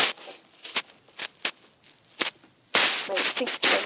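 Close rustling and scraping in wood-shavings bedding, near the microphone. A louder burst comes at the start and another about three seconds in, with a few sharp clicks between them.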